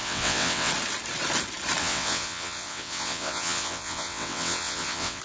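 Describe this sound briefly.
Clear cellophane wrap crinkling and rustling continuously as hands pull and gather it off a gift basket.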